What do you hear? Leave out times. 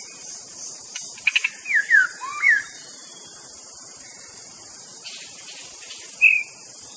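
White-rumped shama singing in separate bursts of loud, varied whistled phrases and rapid trills, with pauses between them, over a steady high-pitched hiss.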